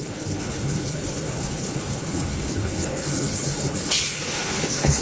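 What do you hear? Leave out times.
Battery-factory floor noise.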